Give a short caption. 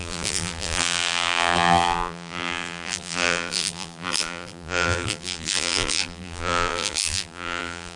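A climber breathing hard.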